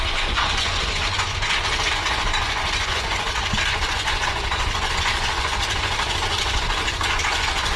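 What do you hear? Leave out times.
Mine-train roller coaster running along its track.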